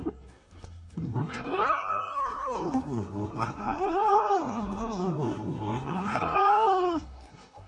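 Tabby cat yowling: a low growl at the start, then three long drawn-out yowls, each rising and falling in pitch.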